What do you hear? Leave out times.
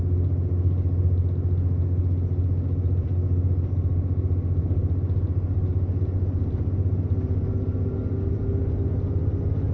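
Diesel bus engine working hard under load, its pitch rising as it pulls.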